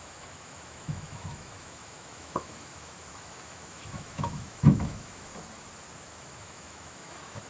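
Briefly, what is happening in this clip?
Insects droning steadily in summer woods, one unbroken high-pitched tone, with scattered knocks and thumps of gear being handled.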